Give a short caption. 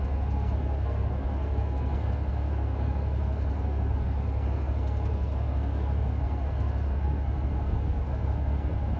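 Engine of a lattice-boom cable logging yarder running steadily at idle, a deep, even hum that does not rise or fall.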